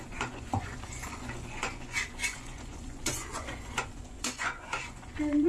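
Metal spatula stirring and scraping thick chickpea curry in a steel kadhai, clinking irregularly against the pan about twice a second over the bubbling of the simmering gravy. The curry is starting to catch on the bottom of the steel pan.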